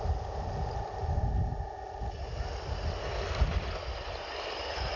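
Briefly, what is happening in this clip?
Radio-controlled Taigen M41 Walker Bulldog model tank driving over dirt.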